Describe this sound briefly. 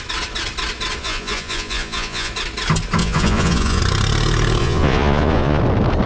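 A Cessna 172M's 180 hp piston engine being started.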